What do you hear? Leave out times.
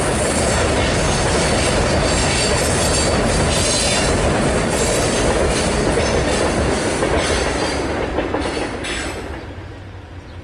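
Freight cars rolling across a steel girder railroad bridge.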